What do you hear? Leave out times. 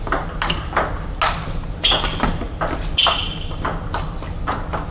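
Table-tennis rally.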